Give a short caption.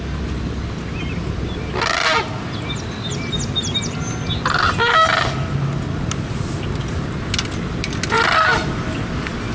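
Sandhill cranes calling.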